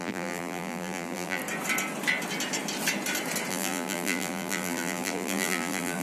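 Street background noise: a steady hiss with frequent short clicks and a few brief high chirps from about one and a half seconds in.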